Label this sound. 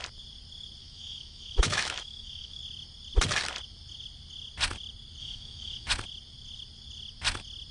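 rooster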